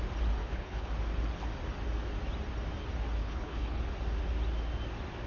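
Wind buffeting the microphone outdoors: a steady low rumble with an even hiss over it.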